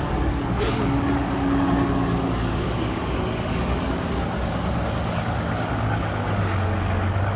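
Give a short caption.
Heavy diesel engines of a bulldozer and dump truck running.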